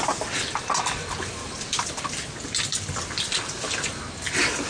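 Wet eating sounds: slurping from a metal plate and fingers working rice on metal plates, in faint, scattered small smacks and clicks.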